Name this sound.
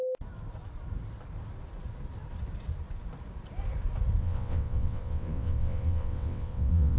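wind noise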